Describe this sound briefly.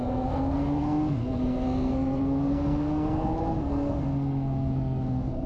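Yamaha MT-09 three-cylinder engine through an aftermarket Austin Racing exhaust, ridden in traffic.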